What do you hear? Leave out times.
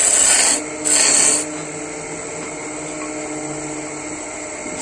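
Wood lathe running with a steady hum while a hand tool works the spinning wood.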